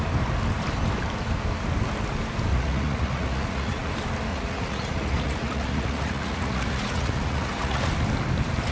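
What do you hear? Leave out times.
Wind rushing on the microphone.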